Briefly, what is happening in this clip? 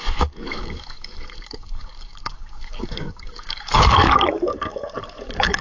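Underwater water sounds as a spearfisher swims: gurgling and bubbling water around the camera.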